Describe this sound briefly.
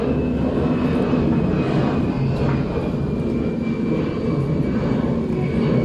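Steady engine drone with a faint high whine that slowly falls in pitch.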